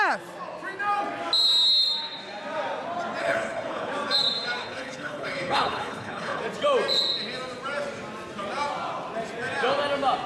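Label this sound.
crowd shouting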